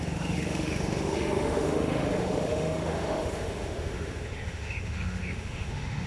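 Motor engine running with a steady low throb, while a higher engine note rises and then fades away in the middle; short bird chirps come now and then.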